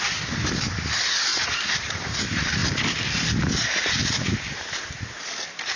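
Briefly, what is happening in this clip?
Cross-country skis swishing and scraping on a groomed snow trail in a steady stride rhythm.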